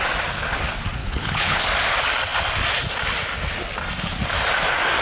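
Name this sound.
skis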